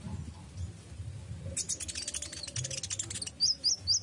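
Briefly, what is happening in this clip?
Caged sunbird (the 'kolibri ninja' of Indonesian bird-keepers) singing without a break: fast, sharp, high chirps and trills.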